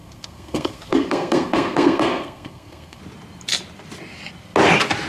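Kitchen handling sounds: a quick run of about seven sharp taps and knocks over a second and a half, then, about four and a half seconds in, a louder knock followed by a short rustle.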